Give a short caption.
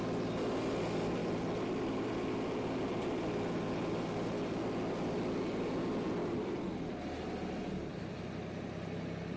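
Mahindra Max 26 XLT compact tractor's three-cylinder diesel engine running just after a start.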